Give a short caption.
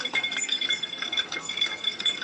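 Rapid metallic clicking of a flatbed trailer's strap-winch ratchet as a cargo strap is worked, with a ringing metal tone.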